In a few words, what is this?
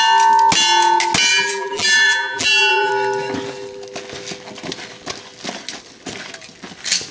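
gunfire on steel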